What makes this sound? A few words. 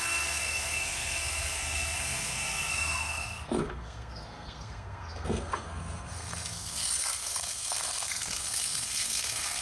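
pouring water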